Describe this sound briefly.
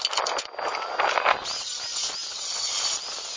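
Steel patch plate clinking and scraping against a truck's chassis rail as it is fitted by hand into a cut-out, a run of irregular knocks and clicks.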